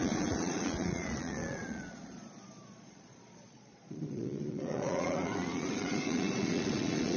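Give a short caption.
Richpeace two-head perforation sewing machine running with a steady mechanical hum and hiss.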